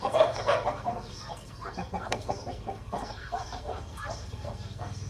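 Newly hatched chicks peeping in rapid, overlapping short calls around a broody hen, mixed with the hen's low clucks.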